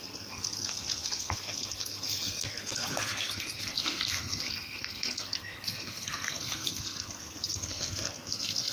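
Kid goat suckling at its mother's udder: faint wet sucking and smacking sounds over a steady high hiss, with a few sharp clicks about two and a half seconds in.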